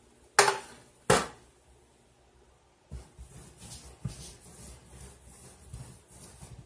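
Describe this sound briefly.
Hands squeezing and scraping sticky yeast dough for donuts in a metal bowl, making irregular rubbing sounds.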